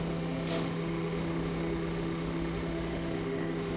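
Steady low machine hum with a faint high whine, broken by two short sharp noises, one under a second in and one near the end.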